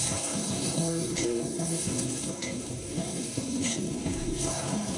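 Parboiled shredded cabbage hitting hot oil and fried spices in a pan and sizzling, the sizzle starting suddenly as it goes in. It is then stirred with a spatula, frying at high flame.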